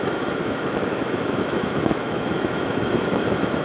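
Motorcycle cruising at road speed: a steady rush of wind and road noise on the rider's microphone.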